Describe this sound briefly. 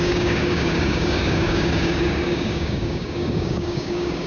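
Jet airliner engine noise.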